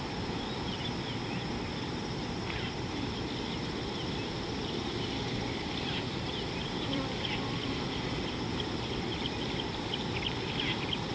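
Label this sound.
bird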